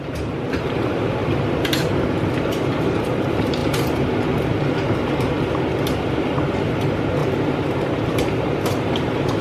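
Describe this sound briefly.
Chicken stew in onion-soup broth simmering in a stainless steel pot, a steady bubbling hiss.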